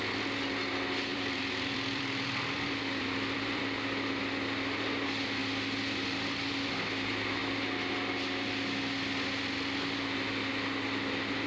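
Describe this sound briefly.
Colas Rail track-tamping machine running, its engine a loud, steady drone with a constant hum, as it creeps slowly along the track.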